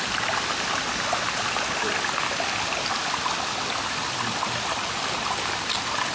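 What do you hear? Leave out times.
Shallow stream water running over rock in a steady trickling rush.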